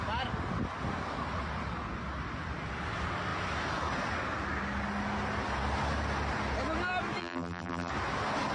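Steady outdoor road-traffic noise with wind rumbling on the microphone; a low engine-like hum rises in the second half.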